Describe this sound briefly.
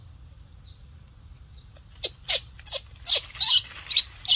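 Dry fallen leaves crackling and rustling in irregular bursts as a baby monkey rolls and wriggles in them.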